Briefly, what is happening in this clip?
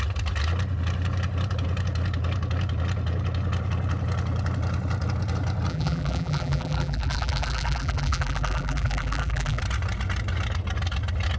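A 1933 roadster hot rod's engine running through open headers while driving slowly, heard from the open cockpit.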